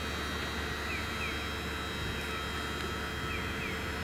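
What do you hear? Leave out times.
Steady background hum with a low rumble and faint steady tones.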